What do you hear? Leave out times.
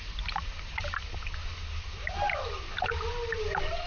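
Legs wading through knee-deep water.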